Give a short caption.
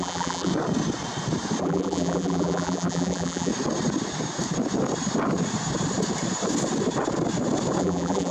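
Boeing 737-800's CFM56-7B turbofan engines running at low taxi power as the airliner taxis past: a steady rushing rumble with a thin high whine over it.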